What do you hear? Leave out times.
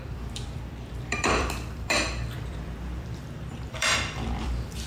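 Metal spoons clinking against ceramic bowls and plates.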